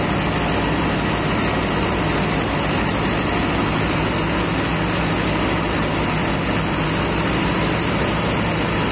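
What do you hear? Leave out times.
Mahindra Novo tractor's diesel engine running steadily while its mounted harvester's reel and cutter bar work through dry crop, a loud, even machine sound with no changes.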